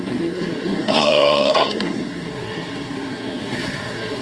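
Water and soap washing over the truck's windows, heard from inside the cab as a steady rushing hiss. About a second in, a loud held tone sounds for under a second at an even pitch.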